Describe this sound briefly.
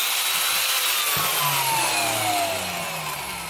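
Handheld angle grinder winding down after a cut through a plastic housing.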